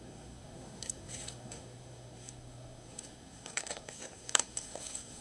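Sketchbook pages and attached fabric pieces being handled: soft paper rustles, then a run of crinkles and clicks with the sharpest one about four and a half seconds in, over a faint low hum.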